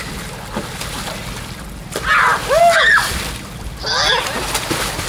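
Water splashing and sloshing in a small inflatable pool as people play in it, with children's high-pitched shouts a little over two seconds in, near three seconds and again around four seconds.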